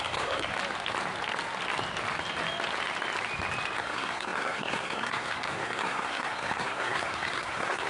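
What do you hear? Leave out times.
Concert audience applauding steadily, with high-pitched cheers over the clapping.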